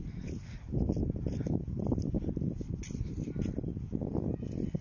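Footsteps on grass strewn with dry leaves at a walking pace, over a loud, uneven low rumble on the phone's microphone.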